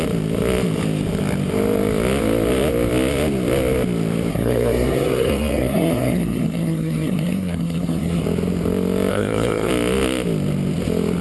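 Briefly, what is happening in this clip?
Honda CRF450 motocross bike's single-cylinder four-stroke engine heard from the rider's helmet, its pitch rising and falling over and over as the throttle is opened and shut along the track.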